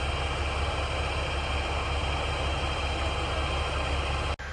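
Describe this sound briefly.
Fire truck engines running steadily with a low drone.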